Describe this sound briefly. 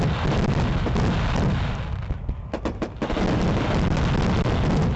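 Aerial fireworks exploding.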